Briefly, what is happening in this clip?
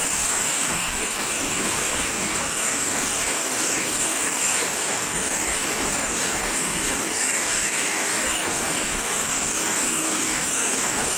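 Compressed-air spray gun blasting cleaning solvent over a motorcycle engine's stator cover and case.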